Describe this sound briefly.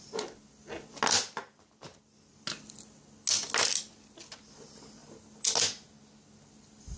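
Irregular sharp metal clicks and short scrapes from the parts of a master-pinned pin-tumbler lock being taken apart by hand with a small tool.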